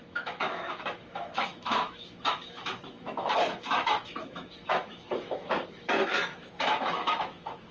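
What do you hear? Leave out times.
Dishes and kitchenware clattering in short, uneven knocks and scrapes, one after another all through.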